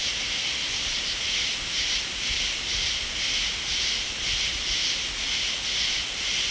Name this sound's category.
Soundscapes > Urban